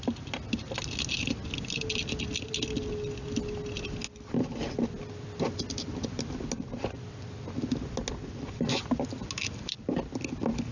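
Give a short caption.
Plastic case parts and small screws of a Jumper T12 Plus radio transmitter handled during reassembly: scattered sharp clicks, taps and small rattles.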